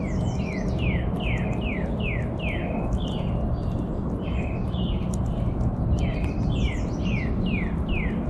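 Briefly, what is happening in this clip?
Backyard songbirds chirping in repeated runs of quick descending notes over a steady low background rumble.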